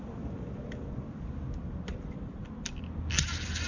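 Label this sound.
cordless drill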